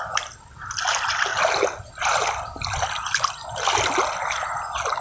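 Hands groping and scooping through wet mud and shallow water, squelching and splashing in uneven bursts with short pauses between them.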